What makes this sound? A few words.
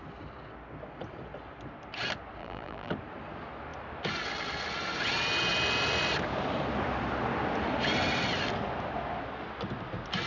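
cordless drill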